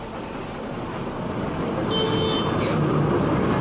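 Street and bus-station traffic noise, growing louder, with a brief high-pitched horn toot about two seconds in.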